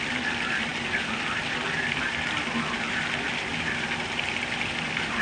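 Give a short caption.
Torrential hurricane rain pouring down steadily, a dense, even hiss of rain with no let-up.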